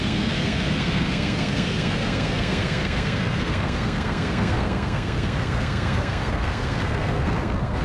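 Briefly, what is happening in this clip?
Loud, steady wind buffeting the microphone of a camera mounted on the outside of a car travelling at high speed during a roll race.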